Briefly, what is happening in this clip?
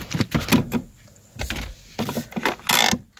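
Parking brake cable of a 2005 Mazda 3 being worked out of the car by hand: a run of irregular metallic clicks and rattles.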